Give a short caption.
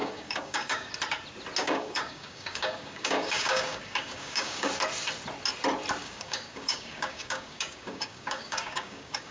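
Hand wrench clicking and clinking on the carburetor mounting bolts of an International 240 tractor's engine, which are being backed off a little at a time, in quick irregular metallic clicks.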